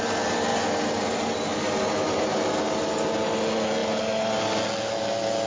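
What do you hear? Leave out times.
A procession of vintage two-stroke mopeds passing in a steady stream, many small engines buzzing at once at different pitches, with some notes rising and falling as riders work the throttle.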